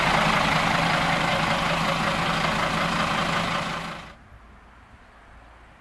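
Siemens-Duewag RegioSprinter diesel railcar running past close by: steady engine hum mixed with running noise. It cuts off suddenly about four seconds in, leaving faint outdoor background.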